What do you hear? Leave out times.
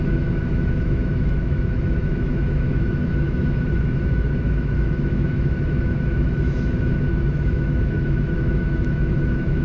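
Cabin noise of a Boeing 737-800 taxiing, heard from a seat over the wing: a steady low rumble from its CFM56-7B engines at low thrust, with a thin steady whine.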